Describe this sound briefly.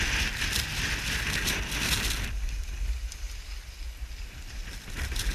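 Strong wind buffeting the microphone, a constant deep rumble.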